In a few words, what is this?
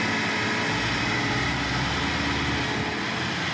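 truck engine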